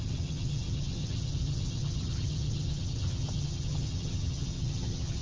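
Night insects chirping in a steady, high, finely pulsing chorus over a low steady hum, with a couple of soft low bumps about one and a half and three and a half seconds in.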